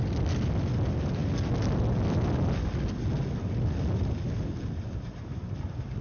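Strong wind buffeting the microphone in a low, steady rumble, easing off about five and a half seconds in, with the rustle of plastic trash bags flapping.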